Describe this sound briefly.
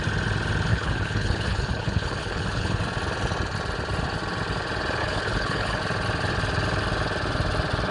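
Lister 0.6-litre single-cylinder petrol engine of a 1952 Trusty Steed tractor running steadily while pulling a single-furrow plough through soil.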